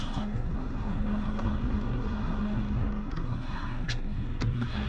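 Boat's outboard motor idling steadily, with a couple of light clicks near the end.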